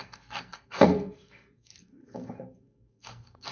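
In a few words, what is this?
saw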